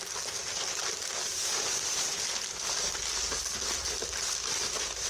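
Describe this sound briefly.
Plastic postal mailer bag and bubble wrap crinkling and rustling continuously as hands pull a wrapped parcel out of the bag.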